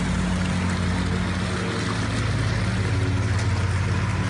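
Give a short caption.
Pool water features running: a sheer-descent waterfall pouring in a sheet from a stone pillar and arcing deck jets splashing steadily onto the pool surface, over a low steady hum.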